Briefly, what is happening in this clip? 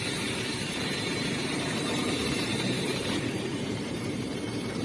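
Steady rushing background noise with no distinct knocks or voices, the kind of mix that a running vehicle and wind make.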